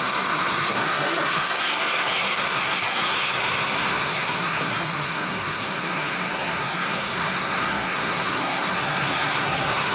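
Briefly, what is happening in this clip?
Rapido F40PH model diesel locomotive running laps on the track, its wheels running on the rails under the steady diesel engine sound from its sound decoder.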